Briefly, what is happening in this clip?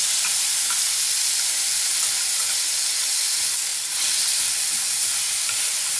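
Mantis shrimp frying in hot olive oil in an aluminium pan.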